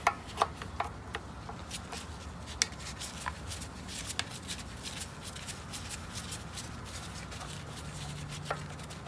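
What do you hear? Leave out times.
Gloved hands working the plastic air cleaner cover off a Briggs & Stratton small engine: scattered light clicks and rubbing of plastic and metal.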